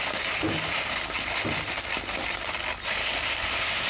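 Crunchy muesli being poured from its packet into a bowl: a rustle of crinkling packaging with many small clicks as the dry clusters land.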